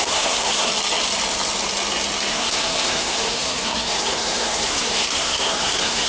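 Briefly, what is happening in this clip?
Graham Farish N gauge Stanier 8F model locomotive running with a long train of wagons: a steady running noise of the small motor and the wheels on the track, with a low steady hum.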